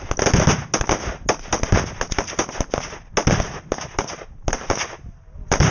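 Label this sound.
rifle fire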